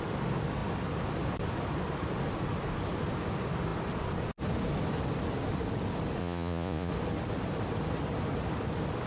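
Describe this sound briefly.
Small waterfall pouring over boulders into a river: a steady rush of falling and splashing water.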